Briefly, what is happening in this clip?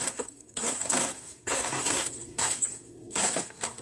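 A CRT television being smashed: many sharp hits on its glass and casing, with shards of broken glass clinking and scattering between the blows.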